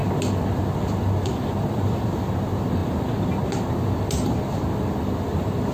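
A few light, sharp clicks of a pen-spinning mod pen knocking against the fingers as it is spun and caught, four in all, the loudest about three-quarters of the way through, over a faint steady hiss.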